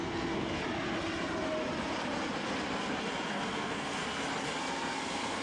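Airbus A400M Atlas on landing approach, its four turboprop engines with eight-bladed propellers running loud and steady as it passes low and close.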